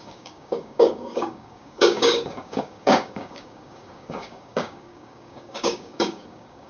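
Scattered clicks and knocks of small objects being handled on a workbench, the sharpest knock about two and a half seconds in.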